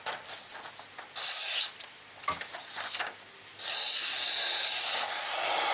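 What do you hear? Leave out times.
Air Force survival knife with a freshly honed micro convex edge slicing through sheets of printer paper, a papery hissing rasp.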